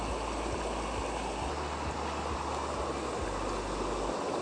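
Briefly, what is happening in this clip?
Shallow mountain stream rushing steadily over rocks and small cascades, with a low rumble coming and going underneath.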